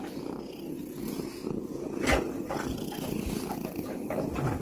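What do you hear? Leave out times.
Grey tabby cat purring steadily right against the microphone, with scattered soft clicks.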